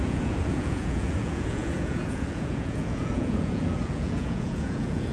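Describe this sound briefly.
City street ambience: a steady low rumble of traffic with faint voices of passers-by.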